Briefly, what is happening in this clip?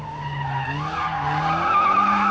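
Toyota Corolla FX-GT's 4A-GE twin-cam four-cylinder engine revving hard, its pitch climbing and dropping again and again as the driver accelerates and lifts between corners. Tyres squeal in several bursts as the car slides through the turns on the autocross course.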